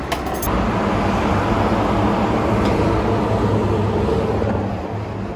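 Road traffic: a motor vehicle's engine and tyres, a steady rumble with a low hum that swells a little under half a second in and falls away sharply near the end.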